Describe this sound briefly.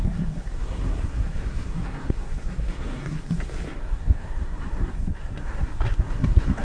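Wind buffeting a camera microphone on a mountain bike riding downhill on a dirt trail.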